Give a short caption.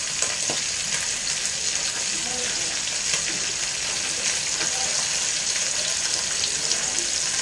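Mackerel pieces frying in hot oil in a pan: a steady sizzle with fine crackling and spitting.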